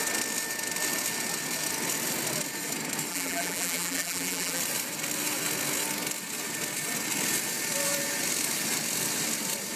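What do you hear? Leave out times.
Automatic welding arc crackling and sizzling steadily as the torch lays a continuous seam on a flange turned by a welding positioner.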